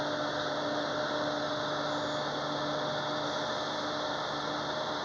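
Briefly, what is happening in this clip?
Steady road and engine noise heard from inside a moving vehicle's cabin, with a faint steady hum.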